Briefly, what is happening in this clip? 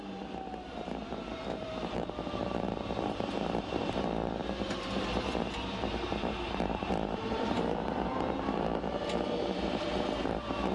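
BMW E92 M3's S65 4.0-litre V8 heard from inside the cabin at full track pace, its pitch climbing under acceleration and dropping sharply at gear changes and braking, over steady road noise.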